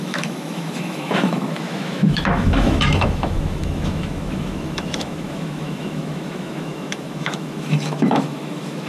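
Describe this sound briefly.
Hand tools at work on a wooden wall plate: scattered sharp clicks and knocks of a pencil and metal speed square against the 2x4 lumber and OSB subfloor, over a faint steady hum.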